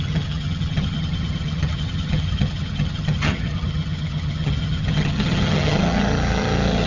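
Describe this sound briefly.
Antique motorcycle engine idling with a fast, even low pulse, running again on a borrowed battery after its generator failed.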